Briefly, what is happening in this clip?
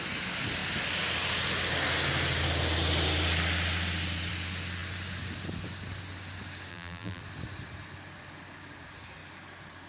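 ChME3 diesel shunting locomotive running under load.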